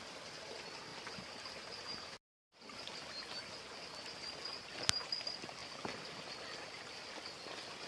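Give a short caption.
Shallow creek water trickling and running over rocks, faint and steady.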